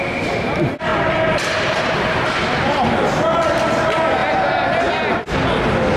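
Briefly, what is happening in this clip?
Ice hockey rink sound during youth play: spectators shouting and cheering, with the knocks and slams of pucks, sticks and players against the boards.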